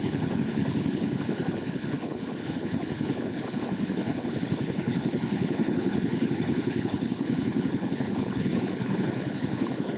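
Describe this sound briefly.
CH-47 Chinook tandem-rotor helicopter hovering low over water: the loud, steady, rapid chop of its two rotors, with a steady high whine above it.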